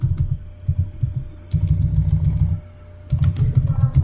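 Typing on a computer keyboard: a quick run of keystrokes in short bursts with brief pauses between them, as a word is typed in.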